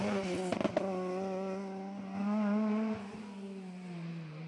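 Rally car engine passing at speed and pulling away, with a few sharp cracks about a second in. The engine revs briefly a little after two seconds, then its note sinks slightly and fades as the car drives off.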